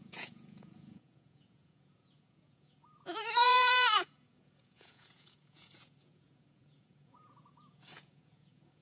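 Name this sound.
goat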